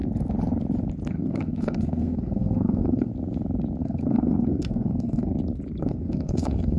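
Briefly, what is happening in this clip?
Kittens purring steadily, a soft pulsing rumble, with many small wet clicks as they mouth a person's hand.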